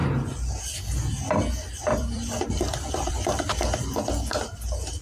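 Wooden spoon stirring whipped cream into a custard in a metal bowl: soft scraping and rubbing with scattered light knocks against the bowl, the sharpest about a second in.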